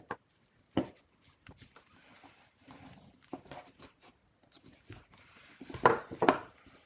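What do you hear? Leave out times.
Hands handling and tying a tassel of leather strips onto a wooden handle: leather rustling with scattered small taps, a few of them louder.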